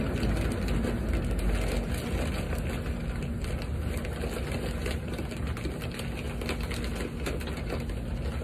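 Potting soil pouring from a plastic bag into a plant pot, with the bag crinkling and a dense patter of small rustles and clicks, over a steady low rumble and faint hum.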